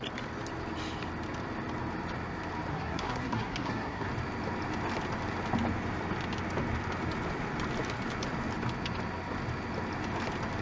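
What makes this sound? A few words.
car interior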